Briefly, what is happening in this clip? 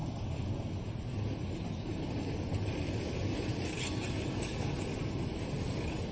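Southern Class 455 electric multiple unit running along the station tracks.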